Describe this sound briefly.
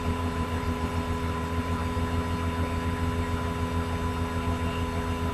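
Steady electrical hum with a faint hiss, unchanging throughout, with no other sound.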